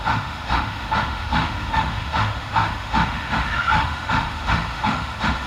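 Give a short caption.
Recording of a steam locomotive chuffing, played through a Toyota Prius's stock speakers from an entry-level Kenwood car navigation head unit and heard inside the cabin with the engine off.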